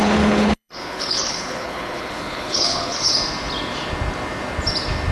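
Loud station noise with a steady hum cuts off under half a second in, giving way to quieter platform ambience in which small birds chirp, short high chirps in small clusters.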